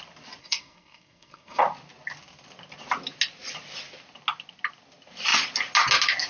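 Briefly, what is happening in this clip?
Small clicks, knocks and scrapes of plastic parts as the motor block of an Arrma Granite 4x4 RC truck is worked loose from the chassis by hand, sticking because of dust. The sounds come now and then.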